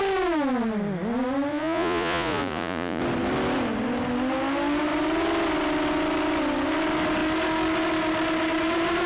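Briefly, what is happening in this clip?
Electric motors and propellers of a small radio-controlled FPV model aircraft, heard from its onboard camera.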